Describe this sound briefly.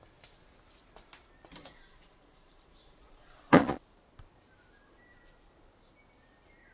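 Small birds chirping faintly now and then, over scattered clicks and knocks.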